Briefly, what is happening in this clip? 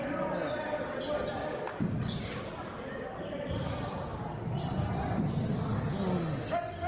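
Basketball game in a gymnasium: indistinct voices of players and spectators echo through the large hall over a basketball bouncing on the hardwood court.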